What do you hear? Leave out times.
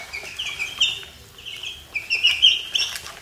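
Young chicken chicks peeping: a continuous stream of short, high, overlapping peeps. Under them run many quick ticks of beaks pecking feed off a plastic tray.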